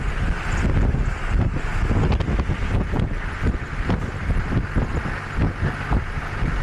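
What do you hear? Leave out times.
Bus engine running with road noise, heard from inside the cabin.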